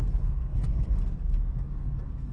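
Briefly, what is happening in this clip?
Car driving slowly along a city street, heard from inside the cabin: a steady low rumble of engine and tyres on the road, with a few brief light knocks.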